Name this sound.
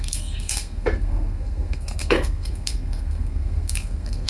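crab shell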